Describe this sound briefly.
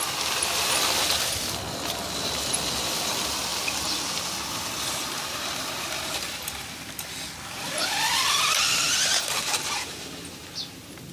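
Vintage Nikko 2WD RC truck's 540 electric motor and gears whirring as it drives across artificial turf.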